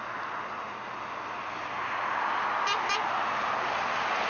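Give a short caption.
Loaded diesel trucks and road traffic passing close by on a highway, the engine and tyre noise swelling and fading several times as vehicles go past.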